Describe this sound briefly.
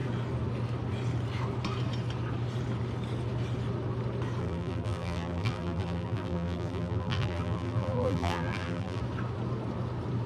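Pasta in a cream sauce cooking in a stainless steel skillet, sizzling and bubbling while a slotted spoon stirs it, with scattered clicks and scrapes of the spoon against the pan. A steady low hum runs underneath.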